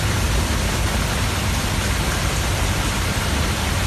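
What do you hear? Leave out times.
Steady hiss with a low rumble underneath, even throughout, with no distinct sound standing out.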